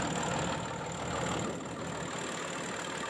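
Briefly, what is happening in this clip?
British Rail Class 31 diesel locomotive with its English Electric V12 engine working hard under power as it approaches and passes, growing steadily louder, with a high whine rising in pitch.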